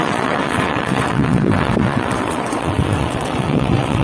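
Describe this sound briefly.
Wind buffeting the microphone.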